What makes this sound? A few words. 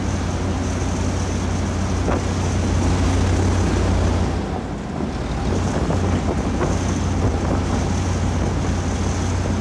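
diesel locomotive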